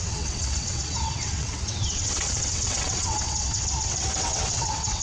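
Forest insects trilling in a fast, even pulsing chorus that grows louder about one and a half seconds in. A short call repeats about twice a second, and there are a few faint falling whistles.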